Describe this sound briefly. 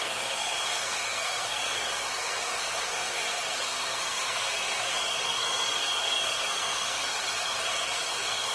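Revlon One-Step Volumizer hot-air brush running.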